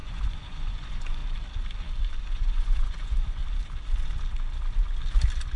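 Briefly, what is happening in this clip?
Mountain bike rolling along a gravel dirt road: steady tyre noise on the loose surface with heavy wind rumble on a handlebar-mounted action camera's microphone, and a few short clicks and knocks from the bike over bumps.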